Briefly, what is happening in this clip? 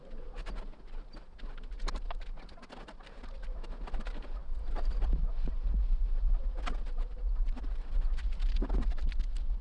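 A bird calls now and then from the garden, over scattered small taps and scrapes as filler is worked by hand into the seams of a plywood boat hull.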